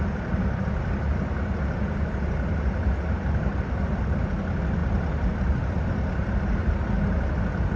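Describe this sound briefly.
Low, steady rumble of new GM full-size SUVs idling and rolling slowly out of the assembly plant, with a faint steady hum above it.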